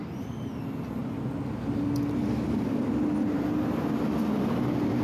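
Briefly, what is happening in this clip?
Mack MRU garbage truck with a Heil front-loader body driving past.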